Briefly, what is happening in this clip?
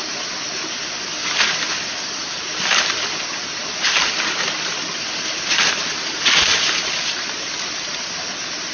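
Stick and leafy branch being swung hard to swat at wasps around their nest in a tree stump: about a dozen sharp swishes and whacks at irregular intervals.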